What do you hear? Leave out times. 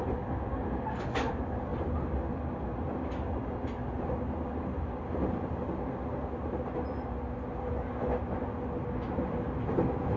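JR 209 series electric train running along the line, heard on board: a steady rumble of wheels on rail with a held hum from the drive.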